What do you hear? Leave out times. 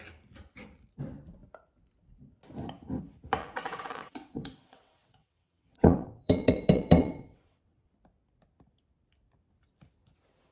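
Kitchen food-prep sounds: scattered knocks and clinks of dishes and utensils.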